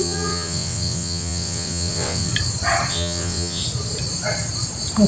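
Steady, high-pitched chirring of an insect chorus, with a few faint clinks of a steel spoon on a ceramic plate as curry is served onto it.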